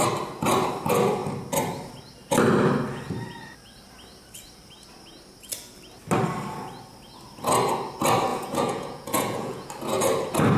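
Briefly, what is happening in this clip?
Large tailoring scissors cutting through fabric.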